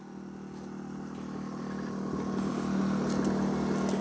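Small portable generator running steadily, a low engine hum that grows louder over the few seconds; it is powering the travel trailer.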